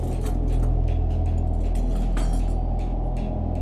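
Camp gear being handled, with irregular light clinks and jingles several times a second. A steady low drone runs underneath.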